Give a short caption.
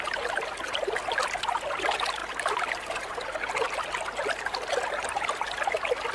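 Water trickling and splashing steadily, a dense patter of small drips and splashes.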